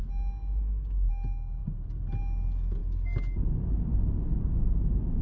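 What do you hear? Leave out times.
Inside a car: a few clicks.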